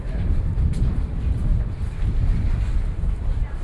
Jukui Road, Shanghai - Through the old streets
Through the old streets and communities, Walking through the Street, Traffic Sound, Walking through the market, Walking inside the old neighborhoods, Binaural recording, Zoom H6+ Soundman OKM II